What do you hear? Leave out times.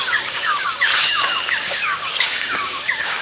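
Birds calling in the bush: many short, overlapping chirps, with a few quick high trills now and then.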